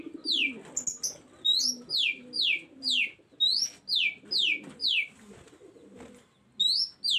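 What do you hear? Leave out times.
Female oriental magpie-robin (kacer) calling.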